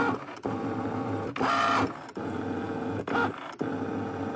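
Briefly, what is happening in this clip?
Cricut Maker cutting machine's motors moving the mat and carriage: a few clicks, a long steady whirring run.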